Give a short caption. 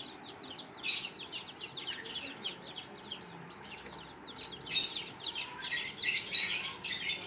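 Newly hatched chicken chicks peeping: many shrill peeps in quick runs from several chicks at once, with short lulls between the runs.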